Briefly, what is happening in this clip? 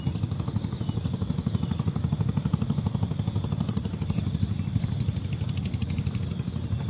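A small engine running steadily, a low, fast, even chugging that stays the same throughout.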